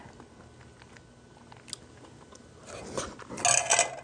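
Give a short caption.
Close-miked chewing and mouth sounds of a person eating jjajangmyeon (instant black-bean-sauce noodles).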